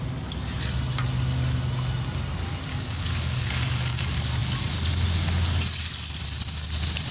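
Breadfruit pieces frying in hot oil, a steady sizzle that suddenly gets much louder about five and a half seconds in.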